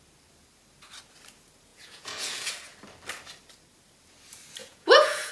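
Soft rustling and handling of a hardcover picture book as its page is turned, with a few faint clicks, then a short voiced 'woof!' imitating a dog near the end.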